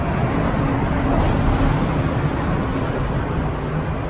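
Steady outdoor street noise: an even rush with a faint low hum, as of traffic passing in a town street.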